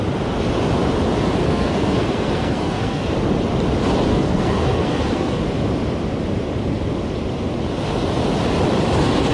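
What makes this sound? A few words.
ocean surf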